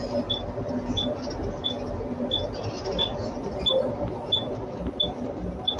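Short, high ticks or beeps repeating at a steady pace, about three every two seconds, over a low steady background hum.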